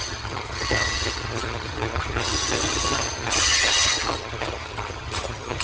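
Passenger train rolling past: a steady low rumble, with high metallic wheel squeals coming and going and sharp clicks of the wheels over rail joints.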